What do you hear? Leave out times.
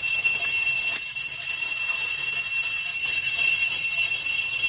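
A steady high-pitched drone of several held tones that does not change, over faint outdoor background noise.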